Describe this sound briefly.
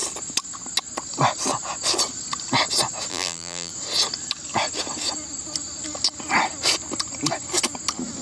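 Close-up eating sounds: chewing, lip-smacking and many short sharp clicks as cooked eel is bitten and picked apart by hand. A steady high insect trill runs underneath.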